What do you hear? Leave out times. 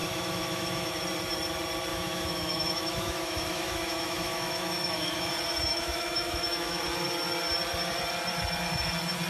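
DJI Phantom 3 Standard quadcopter's four motors and propellers whirring steadily in flight, flying normally on its repaired arm.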